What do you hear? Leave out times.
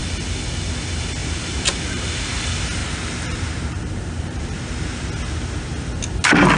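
Sand pouring steadily down a PVC pipe into a bucket that hangs from a balsa wood test bridge.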